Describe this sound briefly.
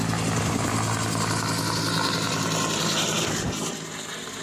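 Firefighting helicopter carrying a water bucket on a long line, its rotor and turbine engine droning steadily.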